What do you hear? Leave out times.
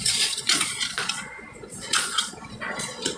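Metal clinks, taps and scrapes of hand tools on a Honda Vario scooter's CVT centrifugal clutch shoe assembly as it is taken apart.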